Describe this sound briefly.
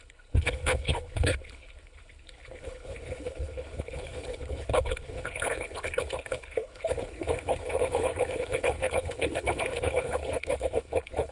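Muffled water sloshing and bubbling around a GoPro's waterproof housing as it is swum underwater.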